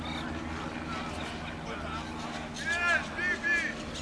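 A steady low mechanical hum, like an engine running, under faint distant voices, with a few short high-pitched shouts about three seconds in.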